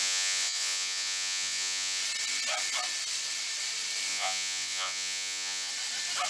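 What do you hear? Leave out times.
Handheld corded power drill running under load against a woven bamboo wall panel.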